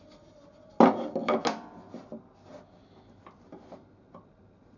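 A wooden strip set down on a table saw's table: a sudden clatter of several knocks about a second in, then a few light taps and scrapes as the piece is slid into place against the miter gauge.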